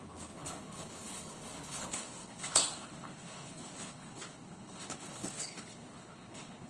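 A dog's paws scuffling and scraping on gravel as it pounces about while playing, with one sharp click about two and a half seconds in.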